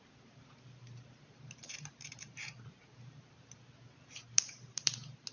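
Chocolate bar's foil wrapper crinkling in the hands in scattered sharp crackles, sparse at first and louder and closer together from about halfway through, over a faint low hum.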